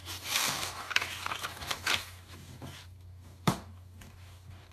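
Paper rustling as the pages of a printed instruction booklet are handled and turned, loudest in the first two seconds, with a sharp tap or knock a little over three and a half seconds in.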